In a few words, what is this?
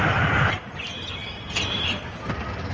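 machine hum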